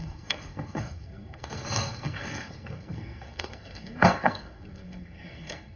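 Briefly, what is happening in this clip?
Craft materials handled on a wooden tabletop: scattered rustles of paper and masking tape and light clicks.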